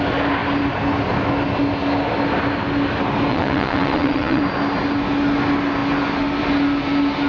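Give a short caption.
Boeing 737-800 jet airliner with CFM56 turbofan engines landing and rolling out down the runway: a steady jet roar, with a constant low hum held underneath it throughout.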